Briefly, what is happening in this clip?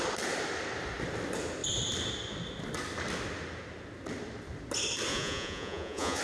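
Squash rally.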